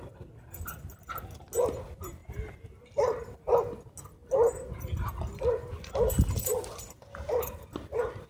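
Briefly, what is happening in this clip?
A dog barking over and over.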